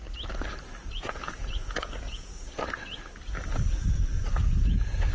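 Footsteps on dry soil and grass, with short bird chirps coming about once a second and some low rumbling from about three and a half seconds in.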